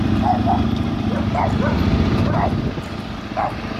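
Steady engine drone from a 125 cc motorcycle riding close behind a ride-on lawn tractor, with short high calls breaking in about six times over it.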